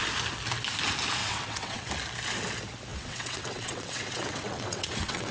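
Uncooked rice grains scattered by hand onto a carpeted floor: a soft patter and scattered light ticks, with a few soft footsteps on the carpet.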